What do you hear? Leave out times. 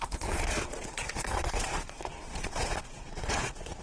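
Bites into a packed chunk of frosty crushed ice: a run of crisp crunches and crackles.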